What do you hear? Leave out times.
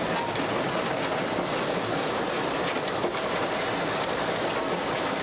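Narrow-gauge steam locomotive running, heard from inside its cab: a steady, dense mechanical noise that holds at one level throughout.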